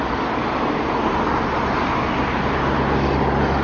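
Steady outdoor background noise: a low rumble and hiss with no distinct events, and a faint low hum joining about halfway through.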